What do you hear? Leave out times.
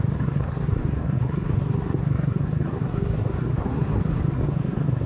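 Motorcycle engine running at a steady speed while riding, a constant low drone with road and wind noise over it.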